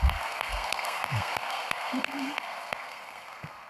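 Audience applauding: one pair of hands claps sharply about three times a second over a softer spread of clapping, and the applause fades away after about three seconds.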